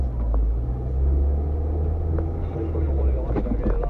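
A car driving, heard from inside its cabin: a steady low drone of engine and road noise, with a faint voice over it.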